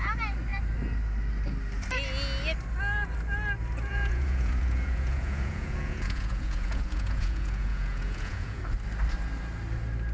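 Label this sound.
vehicle engine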